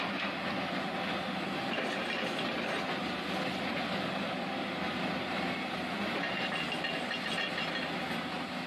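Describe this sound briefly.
XCMG XE700C large hydraulic excavator ripping rock with a single-shank ripper tooth. Its diesel engine runs steadily under load, with repeated bouts of grinding, cracking rock and metal clanks as the tooth tears through.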